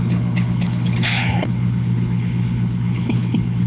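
A domestic cat gives one short, raspy meow about a second in, over a steady low hum. Two sharp clicks follow near the end.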